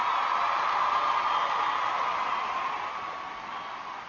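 A steady hiss like static, strongest in a mid-pitched band, slowly fading over the few seconds.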